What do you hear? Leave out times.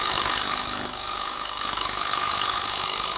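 A round tungsten carbide cutter on a Robert Sorby TurnMaster tool cutting a bowl blank spinning on a wood lathe, a steady rasping scrape as waste wood is turned off to form the bowl's outside.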